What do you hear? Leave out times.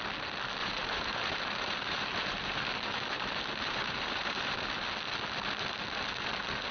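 Heavy monsoon rain pelting a moving car's roof and windshield, heard from inside the cabin, mixed with the hiss of tyres on the flooded road. A steady, dense rush that barely changes.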